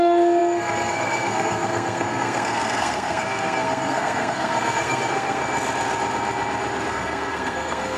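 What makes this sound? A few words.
train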